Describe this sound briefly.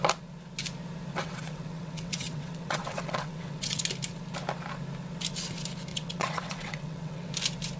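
Frozen pizza snack rolls being set one by one into a foil-lined pan: light irregular clicks and crinkles of foil, sometimes in quick clusters, over a steady low hum.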